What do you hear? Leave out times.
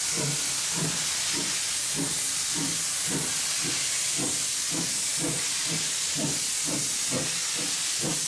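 BB18¼ class steam locomotive 1079 starting away with a train.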